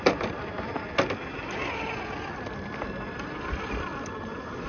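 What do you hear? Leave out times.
Electric motor and gear drivetrain of a Traxxas TRX-4 scale RC rock crawler whining at low speed as it crawls over rock.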